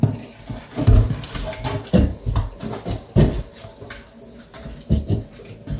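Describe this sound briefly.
Hands and a lemon half scrubbing cleaning paste over a stainless steel sink and chrome faucet: irregular rubbing and tapping strokes.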